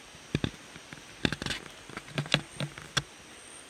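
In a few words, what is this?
insect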